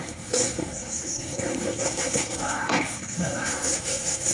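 A blunt knife cutting and scraping through a flathead fillet on a cutting board: faint scraping with two sharp knocks on the board, about half a second in and again near three seconds.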